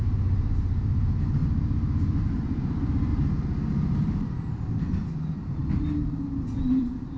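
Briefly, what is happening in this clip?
Diesel railcar running along the line, heard from inside the cabin: a steady low rumble of engine and wheels on rail, with scattered clicks from the track.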